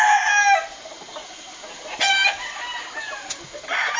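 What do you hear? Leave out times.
Several gamecocks crowing, one crow overlapping the next at different pitches.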